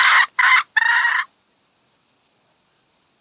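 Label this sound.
rooster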